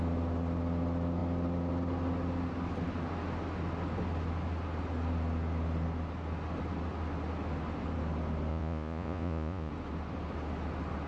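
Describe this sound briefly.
VW Golf Mk1's 1.8 16V four-cylinder on twin Weber carburettors, with a Supersprint exhaust, running at a steady cruise: an even drone whose pitch drifts a little up and down.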